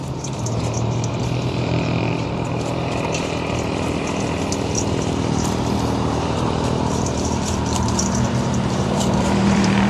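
A steady engine hum, like a motor vehicle running nearby, its pitch stepping up near the end, with faint light ticks over it.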